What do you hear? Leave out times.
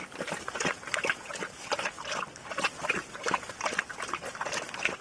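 A litter of young Rhodesian Ridgeback puppies squeaking and whining in many short, overlapping cries as they jostle at the teats to nurse.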